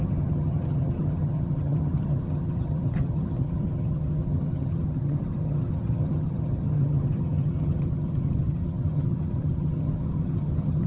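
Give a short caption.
Airbus A321 jet engines at takeoff power heard inside the cabin as the airliner lifts off and climbs: a loud, steady low rumble with a faint steady tone above it.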